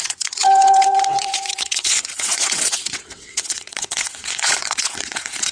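Foil trading-card pack wrapper crinkling and tearing as it is opened by hand, with cards shuffling. About half a second in, a single chime rings at a steady pitch and fades over about a second.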